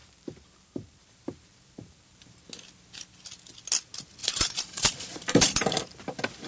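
Boot footsteps on a wooden floor, about two a second, then a louder scuffle of rustling cloth and metallic clinks as one man grabs another in bed.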